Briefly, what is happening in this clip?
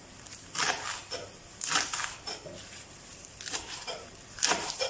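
Chef's knife slicing sorrel leaves into thin strips on a wooden cutting board.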